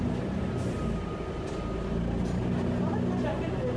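Cabin sound of a 2012 New Flyer C40LF CNG city bus under way: its natural-gas engine and drivetrain give a steady low drone, which grows stronger about two seconds in.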